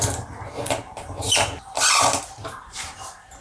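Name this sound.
hose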